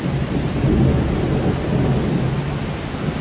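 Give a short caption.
Floodwater rushing through a street as a torrent.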